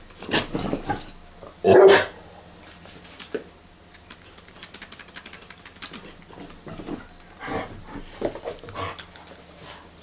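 An American Staffordshire terrier gives one loud, short bark about one and a half seconds in. A few much fainter short sounds come before and after it.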